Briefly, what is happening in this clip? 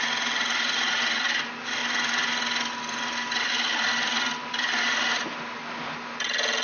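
Bowl gouge cutting a spinning wood bowl blank on a wood lathe, shaping the bowl's outside.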